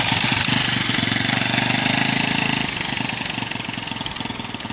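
A small motorcycle's engine running as the bike rides away, growing steadily fainter with distance. Its low note drops out about three seconds in, and the sound fades toward near silence.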